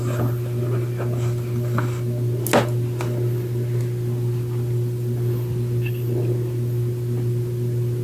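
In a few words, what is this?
hum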